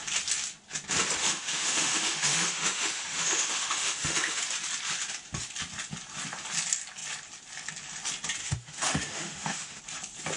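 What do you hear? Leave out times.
Continuous rustling of bags and gear while rummaging through a backpack.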